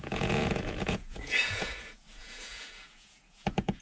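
A man breathing hard and straining while he pushes an overhead cabin panel up into place, with heavy noisy exhalations, loudest at the start. Near the end comes a quick run of four short taps.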